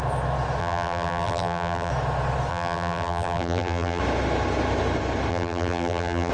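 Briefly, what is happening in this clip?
Steady mechanical engine noise with a low hum, typical of heavy machinery running.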